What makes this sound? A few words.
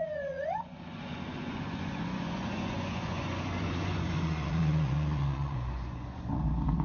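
fire engine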